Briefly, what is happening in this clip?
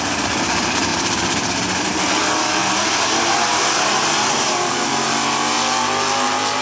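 Two Stock Eliminator drag-racing cars running at the starting line.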